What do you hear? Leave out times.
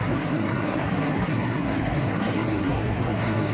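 Steady, unchanging drone of ship's engine-room machinery.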